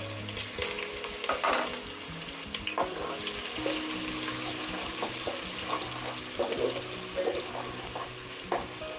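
Sliced onions sizzling in hot oil in a metal pot, stirred with a spatula that knocks and scrapes against the pot at intervals, the loudest knock about one and a half seconds in.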